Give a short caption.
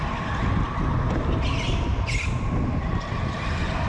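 Go-kart running at speed, heard from on board: a steady whining tone that slowly drifts up and down in pitch over a heavy low rumble.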